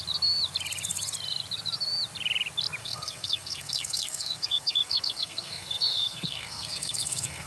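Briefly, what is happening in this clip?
Bird calls in two stretches: first a flock's dense, rapid high-pitched chirping.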